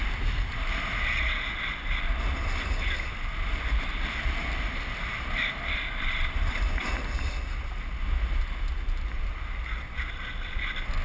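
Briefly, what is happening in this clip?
Wind buffeting the microphone in a low rumble over the scraping hiss of a snowboard sliding and carving on packed, groomed snow, swelling and easing as the board turns.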